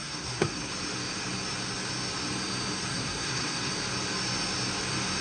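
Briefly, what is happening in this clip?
Electric kitchen mixer running steadily while whipping eggs, a constant motor whine over a low hum.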